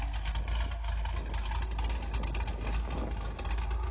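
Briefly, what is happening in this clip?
Cammed 2010 Camaro SS 6.2-litre V8 with long-tube headers, no catalytic converters and a Corsa Xtreme cat-back exhaust, idling with a loud, choppy exhaust note.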